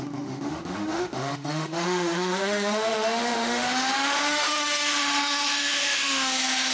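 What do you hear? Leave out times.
Drag race car engine idling.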